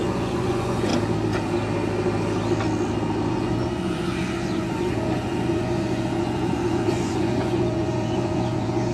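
JCB backhoe loader's diesel engine running steadily under load while the backhoe arm digs and lifts soil, with a few faint knocks.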